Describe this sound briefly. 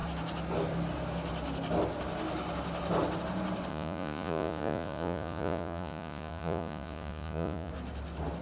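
Fresh ginger root rasped against a metal box grater in repeated strokes, over a steady low hum.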